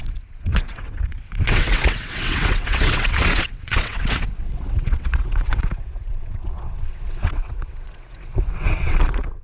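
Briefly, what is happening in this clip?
Surf rushing and spray splashing against a surfboard-mounted action camera while a surfer paddles and rides a wave, with a constant low rumble of wind and water buffeting the microphone. Several louder surges of spray hit the camera.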